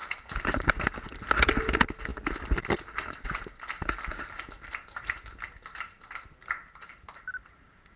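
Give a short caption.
A small group clapping in applause.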